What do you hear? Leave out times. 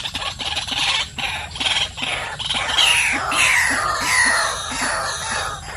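White-breasted waterhens calling.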